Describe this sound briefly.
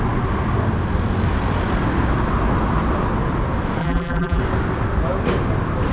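Steady city traffic noise from a nearby road.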